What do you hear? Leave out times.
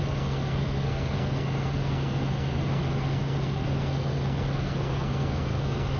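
Robinson R44 helicopter's piston engine and rotors running steadily: a constant low drone with an even rushing noise over it.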